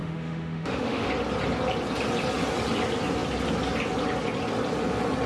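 Hot oil sizzling and bubbling in a large kadai as peanut pakodi batter deep-fries, with a dense fine crackle. The sizzle starts suddenly about half a second in, after a steady low hum.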